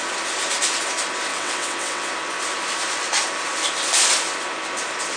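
Room tone in an empty small room: a steady hiss with a faint hum, broken by two brief noises about halfway through, the second a little louder and longer.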